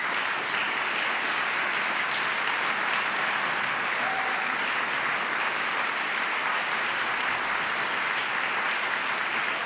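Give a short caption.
Audience applauding.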